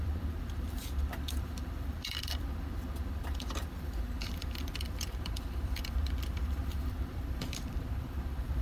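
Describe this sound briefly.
Light metallic clicks and clinks of small parts and tools being handled.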